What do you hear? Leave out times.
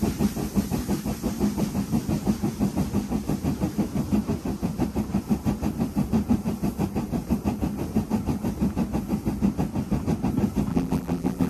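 Stanier Black 5 steam locomotive 44806, a two-cylinder 4-6-0, working a train.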